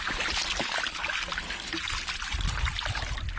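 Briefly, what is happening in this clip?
African wild dogs wading through a shallow waterhole: paws splashing and sloshing in the water with scattered drips and trickles.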